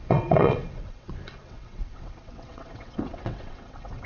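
A silicone spatula stirring thick tomato sauce in a pot, with soft wet scrapes and plops, after a short loud knock about half a second in. Near the end a kitchen timer starts a steady high beep, marking the end of the 25-minute simmer.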